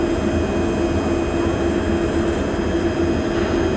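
MRT train standing at a station with its doors open: a steady hum from the train's onboard equipment and air-conditioning, with a low tone that pulses about twice a second and faint high whines above it.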